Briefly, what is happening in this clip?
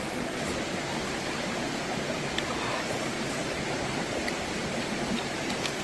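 Steady, even hiss of outdoor background noise, with a few faint clicks.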